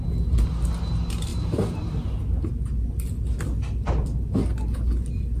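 Steady low background rumble with a few light clicks and rustles of plastic-wrapped party-supply packages being handled on store display pegs.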